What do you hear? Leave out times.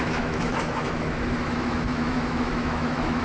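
Steady mechanical hum with a low tone, like a fan, running under everything.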